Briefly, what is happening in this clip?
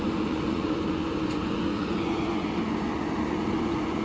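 Diesel engines of a JCB 3DX backhoe loader and a farm tractor running steadily as the tractor backs its trolley up beside the loader.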